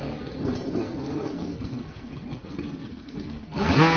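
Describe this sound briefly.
Small two-stroke engine of a petrol hedge trimmer.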